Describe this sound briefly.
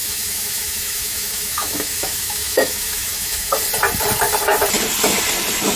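Raw mango pieces sizzling in hot oil in a small metal wok, with scattered clicks and scrapes of a metal spatula against the pan as they are stirred.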